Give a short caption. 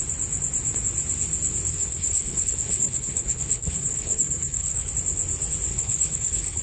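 Steady low background rumble with a continuous, finely pulsing high-pitched trill above it, like an insect's.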